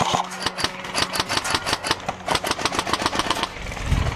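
Airsoft rifle firing a long full-auto burst: a rapid rattle of many shots a second over a steady motor hum. The firing stops about three and a half seconds in, giving way to a low rumble.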